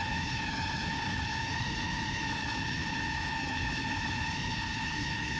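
FPV quadcopter's brushless motors and propellers whining steadily as it flies, recorded on the onboard camera, over a low rush of noise. The pitch wavers only slightly.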